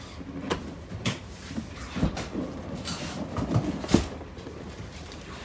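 A cardboard shoe box being handled and its lid lifted off: scattered light knocks and rubbing of card on card, the loudest knock a little past three and a half seconds in.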